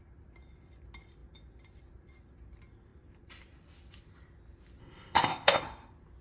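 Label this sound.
plate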